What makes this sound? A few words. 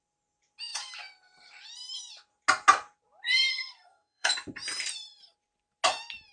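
kitten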